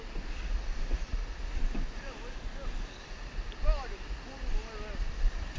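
Wind rumbling on the microphone over the steady rush of a fast, flooded creek, with a few low knocks as the kayaks are worked into the water.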